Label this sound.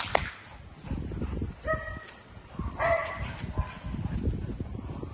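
dog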